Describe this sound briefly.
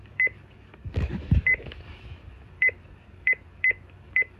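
Midland WR-300 weather radio's key beeps.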